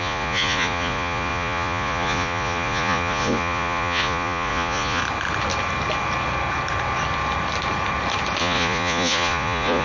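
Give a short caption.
Scattered clicks and knocks of a fillet knife and hands working a salmon on a plastic cutting board, over a steady faint high hum.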